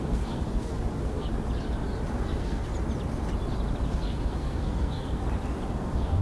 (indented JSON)
{
  "title": "berlin: rütlistraße - the city, the country & me: bush, fence and crows",
  "date": "2013-03-18 14:07:00",
  "description": "dry leaves of a bush in the wind, creaking fence, crows\nthe city, the country & me: march 18, 2013",
  "latitude": "52.49",
  "longitude": "13.44",
  "altitude": "35",
  "timezone": "Europe/Berlin"
}